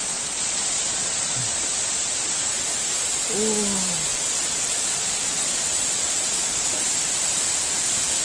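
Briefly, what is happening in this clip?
Steady rushing roar of falling water from the Tumpak Sewu waterfall and its streams, an even hiss that runs on without a break.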